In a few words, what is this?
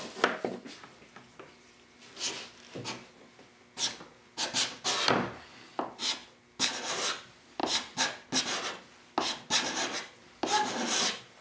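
wood scraper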